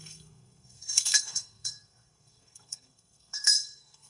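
Metal hand tools clinking against metal: a quick cluster of sharp, ringing clinks about a second in, a lighter click shortly after, and another loud ringing clink near the end.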